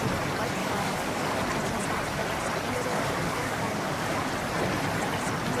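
Calm water-cave ambience: steady running water with a few faint, scattered drips.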